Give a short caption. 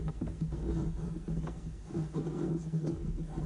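Pencil scratching and scraping against the wall as a marking line is drawn, in many small irregular strokes, over a steady low hum.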